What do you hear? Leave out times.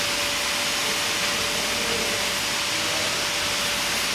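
Steady loud hiss with a faint steady hum from the running shrink-packing machinery.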